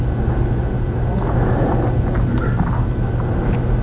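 A steady low background hum, with a few faint light clicks as steel router bits are moved and set down on a paper-covered table.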